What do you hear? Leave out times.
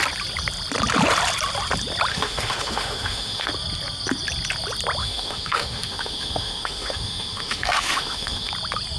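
Feeding fish breaking the pond surface, with scattered splashes and slurps.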